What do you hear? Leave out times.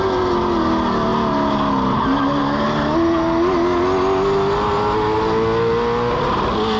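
Race car engine running hard, heard from under the car.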